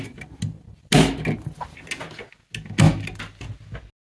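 Watercolour paint pans being pressed into a metal tin palette: small clicks and taps, with two sharp knocks about a second in and again a couple of seconds later. The sound cuts out abruptly shortly before the end.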